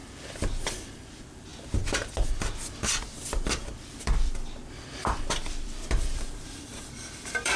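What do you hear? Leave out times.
Stainless-steel bench scraper cutting through bread dough and knocking on a wooden worktop.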